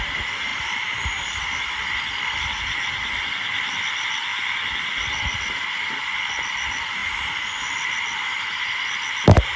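Steady night chorus of frogs. One sharp knock comes near the end.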